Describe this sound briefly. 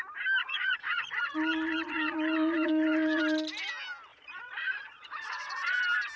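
Many birds calling over one another throughout.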